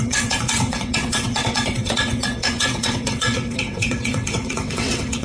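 A fork stirring baking soda into buttermilk in a plastic cup, clicking against the sides about three times a second. The baking soda makes the buttermilk foam and swell.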